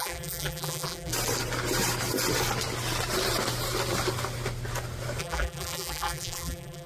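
A hand rummaging in a fabric pouch to draw a slip of paper: soft, scattered rustling and crinkling with a few light clicks.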